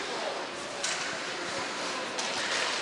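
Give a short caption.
Ice hockey game in a rink: a steady hiss of background noise with distant crowd voices and shouts, broken by a few sharp clacks from sticks and puck.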